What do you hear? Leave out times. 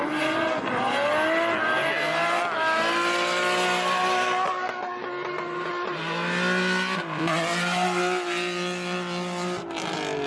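Car engines revving hard with tyres squealing and skidding as cars drift, the engine pitch rising and falling and at times held steady at high revs.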